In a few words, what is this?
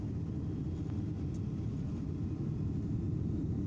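jet engine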